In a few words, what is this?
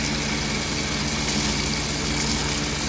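faucet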